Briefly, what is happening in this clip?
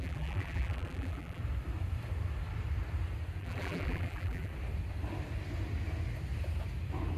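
Staged earthquake special effect: a loud, steady deep rumble.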